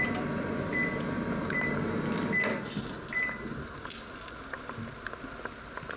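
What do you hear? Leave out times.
Panasonic combination microwave oven running with a steady hum.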